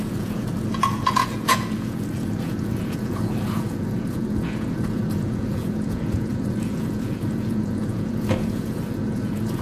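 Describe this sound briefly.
Fish sauce and sugar mixture simmering steadily in a pan.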